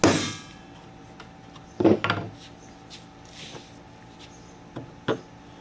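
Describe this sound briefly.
A bench holdfast is knocked down with a few sharp hammer blows.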